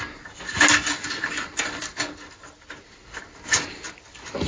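A few faint, scattered clicks and light knocks from wires and spade connectors being handled and pulled off the terminals inside a toaster's metal end housing.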